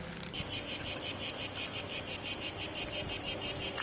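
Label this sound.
cicada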